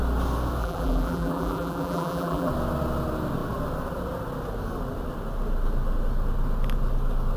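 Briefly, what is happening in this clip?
Heuliez GX 127 city bus's diesel engine idling steadily with a low, even pulse.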